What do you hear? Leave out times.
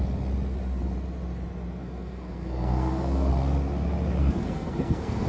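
Tractor engine running steadily as the tractor is driven across a yard.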